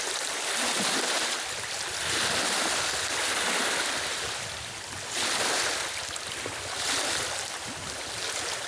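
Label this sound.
waves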